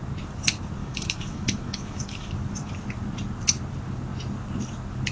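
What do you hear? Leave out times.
Small plastic clicks and ticks, irregular and scattered, as a black plastic clip mount from a phone video kit is turned and fitted together by hand, over a faint low steady hum.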